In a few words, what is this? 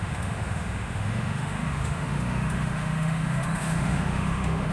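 motor scooter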